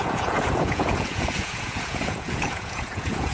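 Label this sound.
wind and water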